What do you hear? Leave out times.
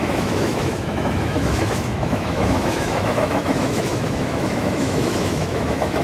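Double-stack intermodal freight cars passing close at speed: a steady rumble of steel wheels on rail, with repeated clickety-clack clicks as the wheels pass over rail joints.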